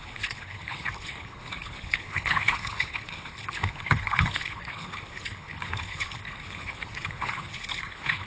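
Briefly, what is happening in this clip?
Kayak being paddled across a lake: water splashing and lapping against the hull, with uneven paddle splashes coming and going.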